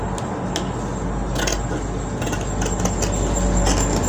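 Scissors cutting through printed fabric in a few separate snips, over a low steady hum.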